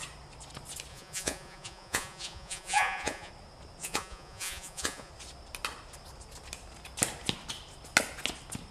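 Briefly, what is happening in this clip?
Pickleball rally.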